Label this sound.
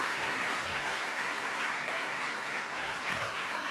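audience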